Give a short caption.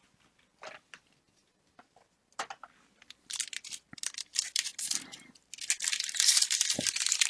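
Foil wrapper of a Magic: The Gathering booster pack crinkling and tearing open, after a few scattered light clicks and rustles.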